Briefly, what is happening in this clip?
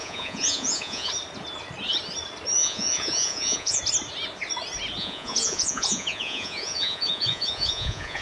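Many small birds chirping and trilling continuously, overlapping one another, over the steady babble of a river.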